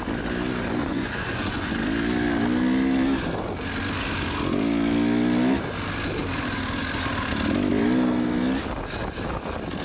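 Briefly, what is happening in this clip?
Husqvarna dirt bike engine revving hard as it is ridden off-road.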